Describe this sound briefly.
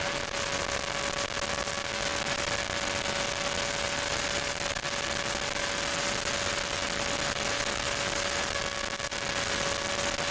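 Align T-Rex 500 electric RC helicopter in flight, heard through its onboard keychain camera: a loud, steady whine over heavy wind and rotor-wash noise, its pitch dipping briefly a few times as the helicopter manoeuvres.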